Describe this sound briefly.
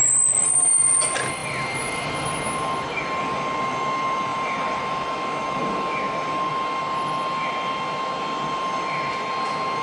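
Steady hum of street traffic around a car waiting at a light.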